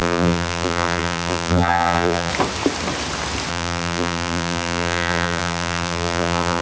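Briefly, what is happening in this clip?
Steady rain falling, with a few faint knocks.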